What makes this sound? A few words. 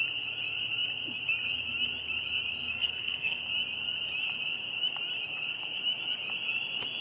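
beaver tail slap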